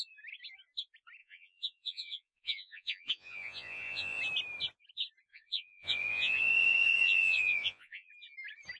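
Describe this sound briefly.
Crested partridge (roul-roul) calling: long whistles that rise and fall, six in all in two sets of three, over a constant run of rapid, high chirping notes.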